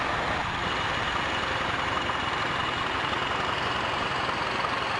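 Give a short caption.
British Rail Class 20 diesel locomotive running as it moves slowly, its English Electric eight-cylinder engine giving a steady beat with a thin high whistle over it that rises gradually in pitch.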